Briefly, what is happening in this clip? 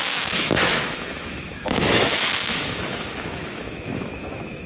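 Raging Bull Kings Roar 200-gram 12-shot firework cake firing.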